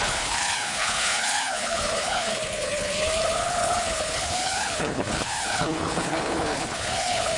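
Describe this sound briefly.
FPV quadcopter's electric motors and propellers whining in flight, heard close from the camera on board, the pitch wavering up and down with the throttle.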